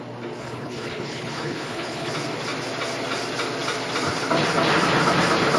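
Homemade Hvid-type semi-diesel flywheel engine being cranked up and run with the help of an electric motor: a steady mechanical running sound that builds in loudness, with a jump about four seconds in.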